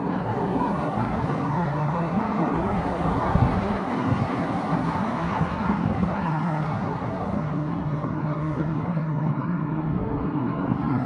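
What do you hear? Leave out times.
Road traffic with a steady engine hum.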